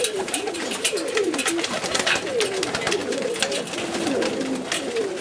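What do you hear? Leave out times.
A flock of Macedonian Donek pigeons cooing together, many overlapping coos repeating without a break, with scattered sharp clicks and rustles among them.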